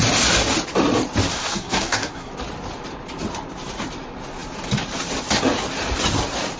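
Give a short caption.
Cardboard costume being handled and worn: irregular rustling, scraping and knocking of stiff cardboard panels as a person climbs in and stands up, with scattered sharp clicks and thumps.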